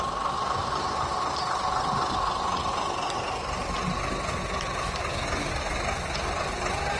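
Steady engine hum, with a thin, steady high whine over it.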